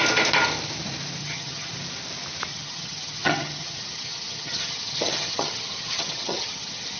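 Chicken and chopped vegetables frying in hot oil in an aluminium wok, with a loud burst of sizzling just after the start as the vegetables go in, then a steady sizzle. A wooden spatula stirs and scrapes against the pan several times.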